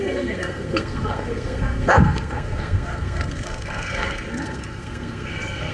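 Waterfowl calling in an enclosure, with one loud, sharp call a little past one and a half seconds in, and quieter calls around it.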